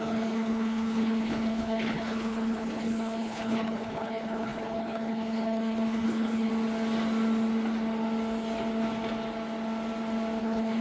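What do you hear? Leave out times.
Stationary electric-powered hydraulic grab machine working: a steady, pitched hum from its power unit, with scattered knocks and rustling as the grapple swings and bites into the garbage pile.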